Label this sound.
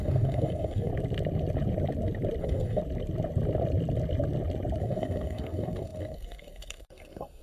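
underwater water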